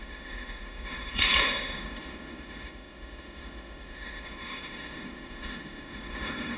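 A single sharp shotgun shot about one and a half seconds in, the loudest sound by far, over wind buffeting the microphone.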